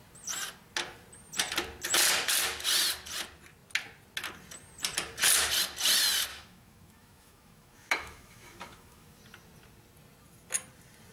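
Thermostat housing bolts on a Vortec 5.7 small-block's intake being run down with a socket tool: a string of short whirring, ratcheting bursts between about a half and six and a half seconds in, then a couple of single clicks.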